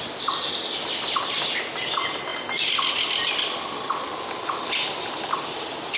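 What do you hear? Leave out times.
Tropical forest ambience.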